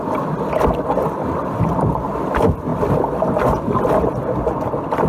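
Canoe paddling: paddle strokes and water rushing along the hull, picked up from the floor of the canoe, with about five sharp knocks against the hull, roughly one a second.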